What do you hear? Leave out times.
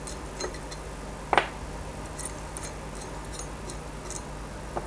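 Scattered light metallic clinks and taps of hand tools and parts on a Rotax 582 engine as its starter ring gear assembly is taken off.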